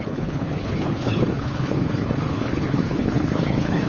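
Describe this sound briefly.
Diesel multiple-unit train approaching.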